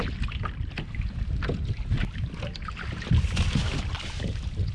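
Wind buffeting the microphone over water sounds around a small kayak, with irregular small knocks and one louder knock about three seconds in.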